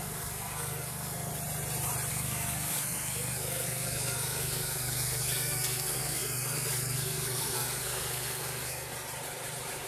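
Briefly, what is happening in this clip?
A Richpeace L1500 high-speed multi-needle quilting machine running steadily: a continuous mechanical hum under a bright hiss.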